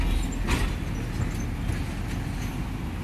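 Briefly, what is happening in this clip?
City street traffic: a steady rumble of vehicles.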